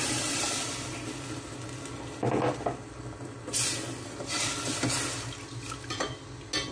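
Water pouring from a measuring jug into a stainless steel pot of curry, tapering off about one and a half seconds in. Then knocks, and a metal ladle stirring and clinking against the side of the pot.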